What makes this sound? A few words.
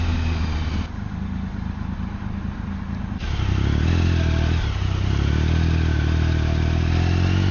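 motorcycle engine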